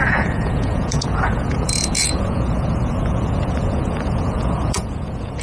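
Fishing tackle handled by hand: a few sharp clicks, the sharpest about a second in and again near the end, with short rustles in between. Faint bird calls sound in the background.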